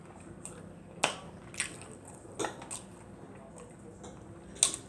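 Close-up mouth sounds of someone chewing barbecued ribs: about six sharp, wet smacks and clicks at irregular intervals, the loudest one near the end.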